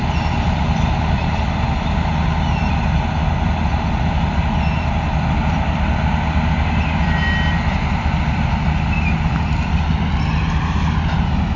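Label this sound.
construction machinery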